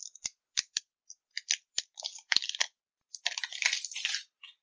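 Thin plastic protective film crinkling, with a run of sharp plastic clicks, as a small power adapter is unwrapped, handled and set into a cardboard box tray. The longest crinkling comes about three and a half seconds in.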